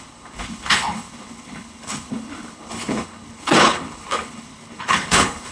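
About half a dozen scattered kitchen knocks and clunks from objects being handled and set down, at irregular intervals, the loudest about three and a half seconds in.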